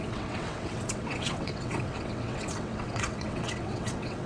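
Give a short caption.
Close-miked chewing of a soft ham-and-cheese sub sandwich, with scattered wet mouth clicks and smacks.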